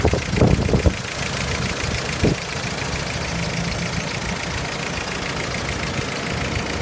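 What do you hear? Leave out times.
Mitsubishi Jeep J3's carburetted four-cylinder petrol engine idling steadily with an even pulse, heard with the bonnet open.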